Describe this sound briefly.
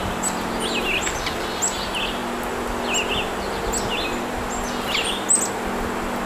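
Small songbirds giving short, scattered chirps and calls over a faint steady background.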